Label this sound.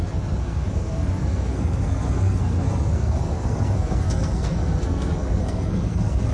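car engine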